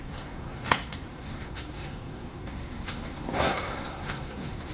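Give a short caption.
Hands working in an RC truck's chassis: scattered clicks, scrapes and rustling of plastic parts and wires as the battery adapter and connectors are pulled out and handled.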